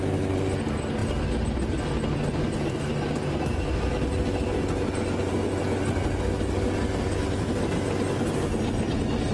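Tanks' engines and tracks running steadily, a dense mechanical noise with a low hum and track clatter, as a motorcycle weaves among them.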